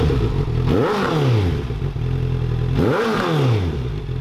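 Motorcycle engine idling through an SC-Project SC1-R slip-on exhaust with its dB-killer still fitted, blipped twice: about a second in and again about three seconds in, each a quick rise and fall in pitch, as revs are given for a sound-level measurement at the tailpipe.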